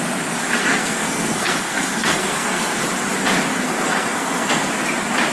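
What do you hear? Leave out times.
Small ride-on kiddie train running along its track, heard from a seat aboard.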